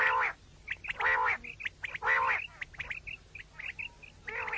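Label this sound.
quail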